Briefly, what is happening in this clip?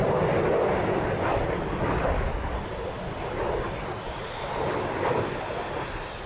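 Saab Gripen E fighter jet's turbofan engine during a display flyby.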